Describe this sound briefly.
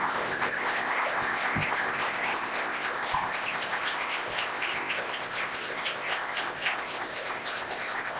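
Audience applauding steadily throughout, with a few brief calls from the crowd.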